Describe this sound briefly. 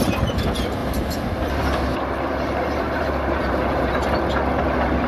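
Zoomlion ZD160S-3 crawler bulldozer working: its diesel engine runs steadily under a scattered clatter from its steel tracks.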